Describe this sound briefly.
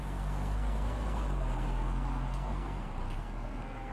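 A motor vehicle passing on the street.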